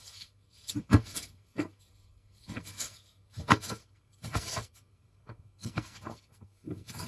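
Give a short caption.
Large kitchen knife cutting set chocolate-topped peanut slices on baking paper.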